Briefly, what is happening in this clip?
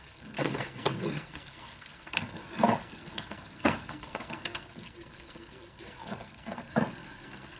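Stir-fry sauce simmering in a stainless steel skillet, bubbles popping irregularly as the liquid cooks down.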